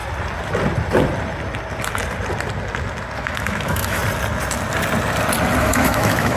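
2021 Vmoto CPA electric scooter riding slowly around on concrete: mostly tyre noise with a faint steady motor whine, with no engine note, growing louder as it comes close in the second half.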